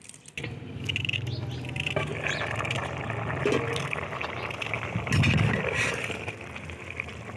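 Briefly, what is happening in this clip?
Metal utensil clinking and scraping against a large metal cooking pot.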